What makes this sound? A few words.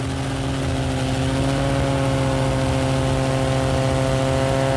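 airplane engine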